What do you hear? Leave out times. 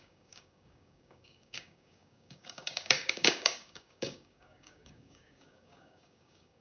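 Art supplies handled on a work table: scattered light knocks and clicks as cups and jars are moved.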